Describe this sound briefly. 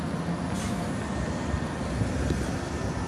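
Steady low rumble of city road traffic.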